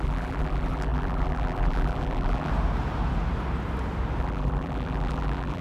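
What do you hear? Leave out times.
Steady outdoor street ambience: a continuous hum of road traffic with no single sound standing out.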